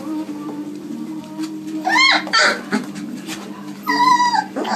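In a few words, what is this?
puppy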